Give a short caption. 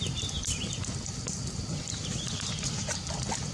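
Wood fire crackling with scattered sharp pops over a steady low rumble, with birds calling now and then.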